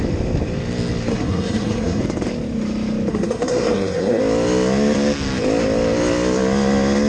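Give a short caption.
Yamaha YZ465G's two-stroke single-cylinder engine under hard riding, its pitch climbing and dropping again and again as the rider opens the throttle, shifts and backs off.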